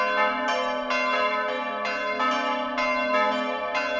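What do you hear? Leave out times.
Several church bells swinging and ringing together, heard close up inside the belfry.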